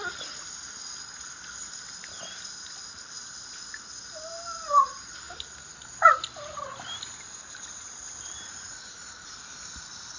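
Steady hiss of a garden hose's fine water jet spraying, with the dog biting at the spray. A dog gives two short, sharp yelps about four and a half and six and a half seconds in.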